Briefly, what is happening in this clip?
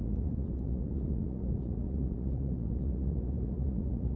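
Cabin noise inside an Airbus A319-112 airliner in flight: a steady low rumble of its CFM56 jet engines and rushing air, heard from a window seat over the wing.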